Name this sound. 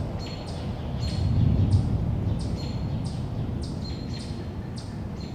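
chirping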